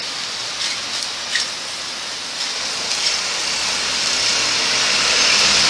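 Outdoor street ambience with a few faint clicks, then a broad rushing noise that grows steadily louder through the second half.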